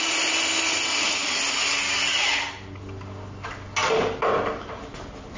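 Corded electric drill running steadily with a high whine as it bores a hole into the lathe's metal headstock for a locking screw. It stops about two and a half seconds in, and a couple of knocks from handling follow.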